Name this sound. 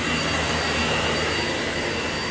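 vacuum cleaner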